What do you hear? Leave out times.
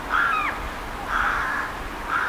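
Rook cawing repeatedly.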